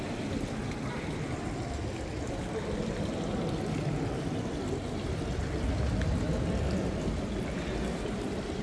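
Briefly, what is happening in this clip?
Water from a tiered marble fountain pouring and splashing steadily into its stone basin.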